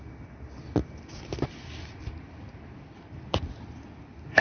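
Handling noise from bungee cord being knotted over a plastic kayak hull: four or so short sharp taps and clicks against a low background, the loudest near the end.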